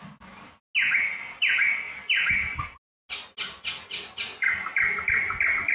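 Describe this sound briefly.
Small bird chirping: a few downward-sliding chirps.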